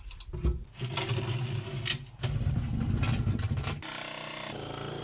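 Cordless DeWalt drill-driver running in several bursts of changing speed as screws are driven into a plywood cabinet, with a steadier, higher whir in between.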